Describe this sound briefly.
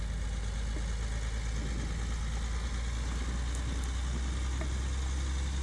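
Heavy diesel of a JCB 436ZX wheel loader (Perkins 1006.6T turbocharged six-cylinder) working under load.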